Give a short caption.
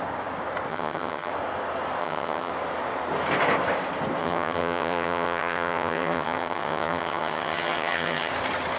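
Caterpillar 345C L UHD demolition excavator's diesel engine running steadily.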